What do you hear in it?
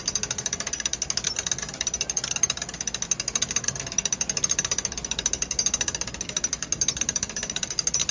Sound effects > Other mechanisms, engines, machines
MECHGear-Samsung Galaxy Smartphone, CU Two, Cranking Together, Drawbridge Nicholas Judy TDC
Mechanical gears cranking. Useful for a drawbridge. Recorded at Bass Pro Shop.